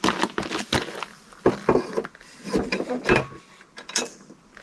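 A string of knocks, clunks and clicks as a Starlink dish's mast is seated in its mount on a homemade wooden stand and its cable coil is handled. The loudest clunk comes a little past the middle, with a sharp click just after.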